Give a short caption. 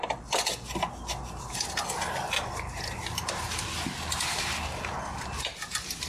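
Scattered metal clinks and a few sharper knocks from hand tools working on engine mounts.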